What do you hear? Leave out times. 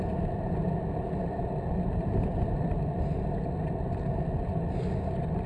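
Bicycle ride recorded on a GoPro: a steady rumble of the tyres rolling over paving stones.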